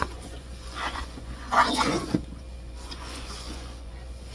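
Denim shorts being unfolded and handled, giving a few brief rustles and scrapes of stiff fabric.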